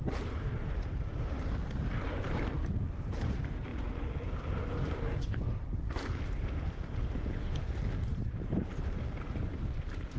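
Wind rushing over the microphone of a mountain bike's camera, over the rolling rumble of tyres on a loose gravel trail, with a few sharp clicks and rattles from the bike over bumps.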